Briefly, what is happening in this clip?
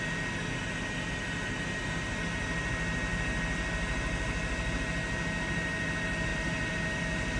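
Steady helicopter engine and rotor noise with a constant high whine.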